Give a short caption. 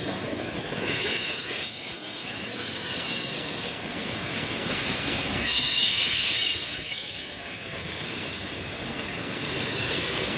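Railroad tank cars rolling past, steel wheels rumbling on the rails, with short high-pitched squeals from the wheels coming and going throughout.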